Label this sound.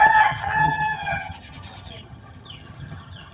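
rooster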